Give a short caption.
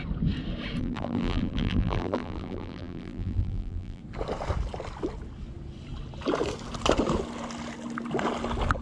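A spinning reel is cranked while a hooked bass is played in from shore.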